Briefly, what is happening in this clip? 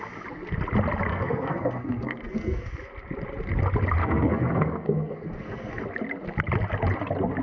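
Scuba divers breathing through their regulators underwater.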